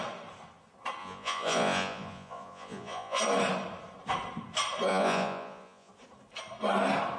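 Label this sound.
man grunting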